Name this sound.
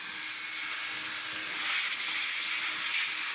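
leaf blower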